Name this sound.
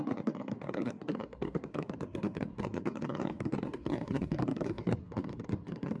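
fireworks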